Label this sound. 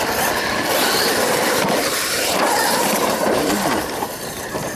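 RC truck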